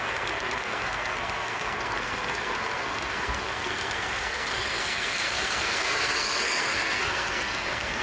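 Large-scale garden-railway model trains running on outdoor track: a steady rolling noise of the wheels with light clicking over the rail joints, growing louder about six to seven seconds in as a model steam locomotive and its passenger coaches pass close by.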